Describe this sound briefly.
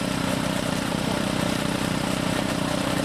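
Small petrol engine of a portable soil drilling rig running at a steady speed.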